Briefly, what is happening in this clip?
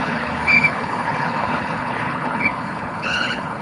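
A few short, high piping calls of Eurasian oystercatchers.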